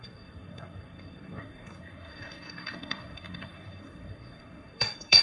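Cat eating noodles: faint wet chewing and small smacking clicks. Near the end come two short, loud, sharp sounds in quick succession.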